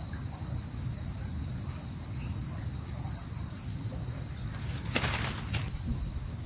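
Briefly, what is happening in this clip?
Steady high-pitched insect chorus, with a few brief rustling knocks.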